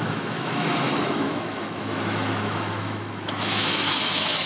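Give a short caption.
Cordless drill-driver turning the bolts on an electric scooter's rear wheel in several bursts.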